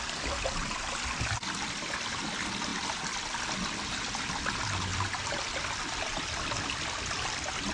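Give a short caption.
Steady trickling and running of water into a koi pond.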